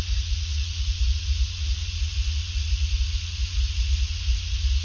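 Steady low electrical hum with a faint even hiss: the recording's background noise, with no other sound.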